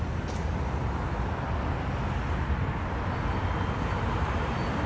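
Fire engine's diesel engine idling with a steady low rumble.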